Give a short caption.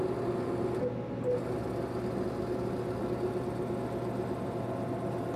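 Bridgeport EZ-Trak CNC knee mill's X-axis drive jogging the table.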